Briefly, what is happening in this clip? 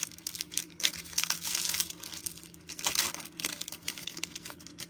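Foil wrapper of a trading-card pack crinkling as it is torn open and the cards are slid out.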